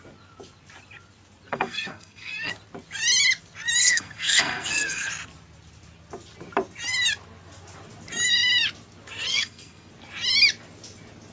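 A wet nestling bird, held in a hand over a tray of water, gives about seven quavering, high-pitched calls in a row. There are a few short splashes or knocks just before them.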